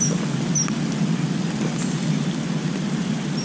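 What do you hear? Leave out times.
Steady rain patter and the rush of river water running off the dam.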